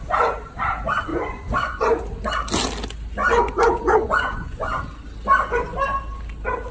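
Dogs barking over and over in quick, short barks.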